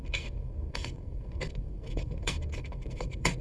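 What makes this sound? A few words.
screwdriver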